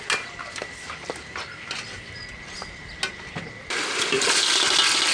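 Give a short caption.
A ladle clicking and knocking lightly against a steel soup pot.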